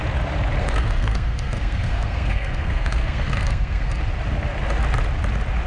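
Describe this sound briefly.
Steady wind buffeting the microphone of a camera on a mountain bike at speed, over the rumble and hiss of knobby tyres rolling on gravel. A few sharp clicks and rattles from the bike come through.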